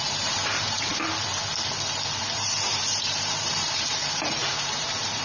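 Onion-leaf and gram-flour bhajia batter deep-frying in hot oil in an aluminium kadhai as small dollops are dropped in by hand: a steady high sizzle with a few sharp crackles, swelling briefly near the end.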